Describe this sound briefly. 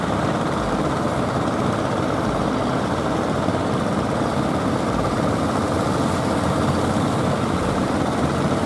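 Fishing boat's engine running steadily as the boat motors past, a continuous even drone.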